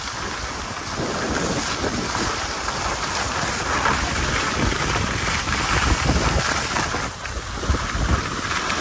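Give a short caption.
Wind buffeting the microphone while moving downhill on a ski slope, with the hiss of sliding over groomed snow.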